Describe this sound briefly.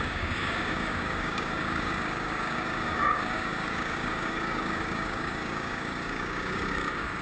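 Go-kart engine running at speed, heard from onboard the kart.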